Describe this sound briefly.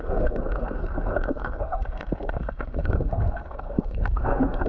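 Water splashing and sloshing against an action camera held at the surface while swimming.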